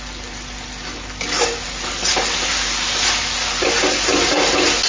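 Onions, capsicum and green chillies sizzling in a hot metal kadai with a dash of soy sauce. A metal spatula scrapes and stirs them from about one and a half seconds in, in repeated strokes, with a sharp click near the end.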